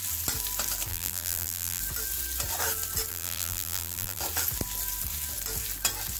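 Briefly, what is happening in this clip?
Chopped coconut pieces, ginger and green chillies sizzling in hot oil in a kadai, being fried until they brown, with a spatula scraping and tapping against the pan as they are stirred. A steady low hum sits underneath.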